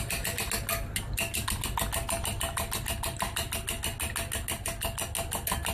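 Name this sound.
fork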